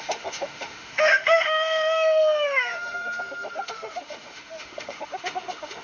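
A rooster crows once, a loud call of about two seconds that starts about a second in and drops in pitch as it ends. Hens cluck over and over throughout.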